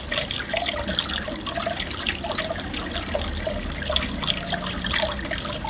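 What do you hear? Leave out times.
Aquarium water trickling and bubbling steadily.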